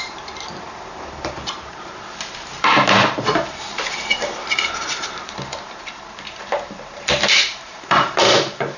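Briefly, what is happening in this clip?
Small hand tools and metal parts handled against a wooden board on a tabletop: a scatter of sharp knocks and clinks.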